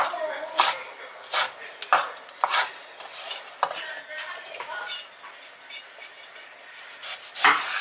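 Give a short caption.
Chef's knife chopping fresh dill, parsley and mint on a bamboo cutting board.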